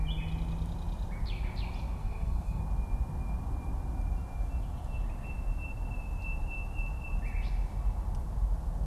Schloßpark Buch, Berlin, Deutschland - park ambience /w Nightingale and distant traffic noise
Schloßpark Berlin Buch ambience, nightingale, young tawny owls and another nightingale in the background, as well as traffic noise from cars, suburb and freight trains.
(Sony PCM D50, DPA4060)